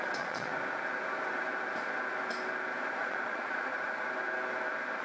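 End mill on a milling machine cutting into a metal brake caliper mount: a steady machining noise with a held high whine, and a few sharp ticks about half a second in and again near the middle.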